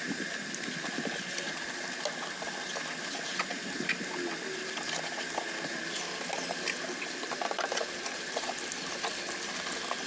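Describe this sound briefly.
Water poured over a plastic motorcycle body panel and splashing onto stones as the panel is washed by hand, with scattered small splashes and knocks.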